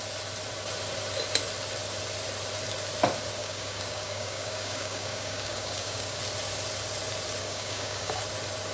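Mixed sliced vegetables sizzling steadily in a hot pan as they sauté so their water cooks off, with a sharp tick about a second in and a single knock about three seconds in. Near the end a wooden spatula begins stirring them.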